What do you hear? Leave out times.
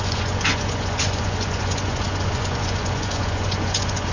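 Chorizo sizzling and crackling in a skillet, with scattered sharp pops and clicks, over a steady low hum.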